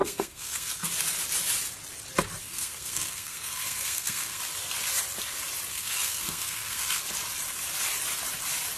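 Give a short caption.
Wire whisk beating flour into a wet batter in a bowl: a steady, fast wet swishing with quick strokes.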